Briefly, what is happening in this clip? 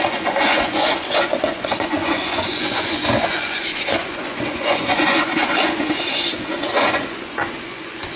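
Fingers and fingernails scratching, tracing and tapping on a Fitbit's cardboard box and its printed wrist-sizing strip, with irregular handling rustles and scattered sharp taps.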